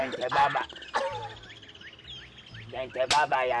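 A man's loud wordless vocal cries and exclamations in short bursts, with a steady high chirping behind them and a sharp click about three seconds in.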